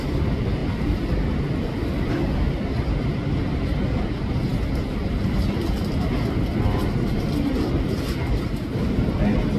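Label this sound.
ambient rumble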